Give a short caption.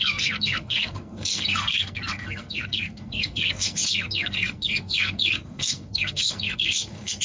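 Budgerigars chattering and warbling, a busy stream of quick chirps and clicks that comes in bursts with short pauses.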